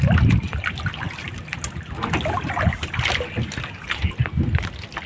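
Wet fishing net being hauled by hand over the side of a small boat: water dripping and splashing off the mesh, with scattered light clicks and a few low knocks against the boat.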